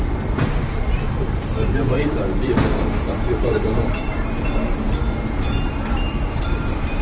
Löhrrondell, Children's day, Koblenz, Deutschland - Löhrrondell 10
Binaural recording of the square. Second day Tenth of several recordings to describe the square acoustically. You hear a sound installation on the floor and a 'Hau den Lukas'.
Koblenz, Germany, 20 May, 11:30